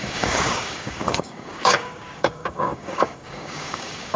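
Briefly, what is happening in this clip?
Rooftop tent's fabric door being handled and rolled up: nylon rustling and swishing, with four sharp clicks.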